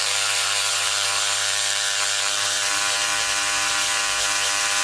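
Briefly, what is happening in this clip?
Handheld electric engraver buzzing steadily as its tip chips petrified rust off the steel sword blade.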